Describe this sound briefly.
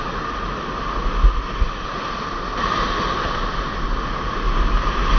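Whitewater rapids rushing loudly around a kayak, with waves splashing over the boat and the camera.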